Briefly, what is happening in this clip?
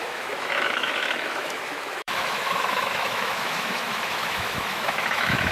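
River water flowing steadily.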